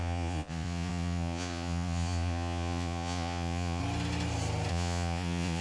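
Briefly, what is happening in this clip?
Rock crawler buggy's engine running under load as it climbs a rock crack.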